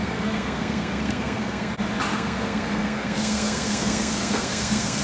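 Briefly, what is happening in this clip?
KitchenAid stand mixer running steadily with a low hum while mixing cream-cheese filling.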